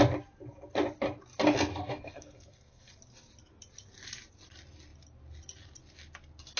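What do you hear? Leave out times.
Hands and a spatula working sticky jaggery-coated puffed rice in a metal pan.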